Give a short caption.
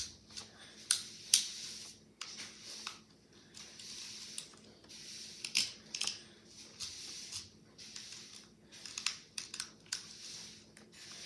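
Plastic 12-sided fidget cube being fiddled with: irregular small clicks from its buttons and switches, some sharper than others.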